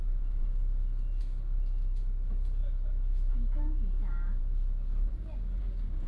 新烏公路, 烏來區忠治里, New Taipei City - Inside the bus
Inside the bus